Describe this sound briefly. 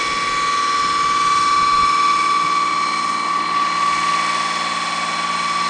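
Large scale radio-controlled Boeing CH-47 Chinook tandem-rotor helicopter in flight.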